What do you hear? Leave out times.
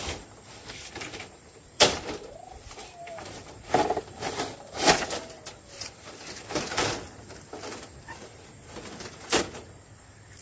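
Dry bamboo poles and slats knocking and clattering as they are handled and pulled from an old bamboo woodshed frame: irregular sharp knocks, some of them loud, with bursts of scraping and rustling in between.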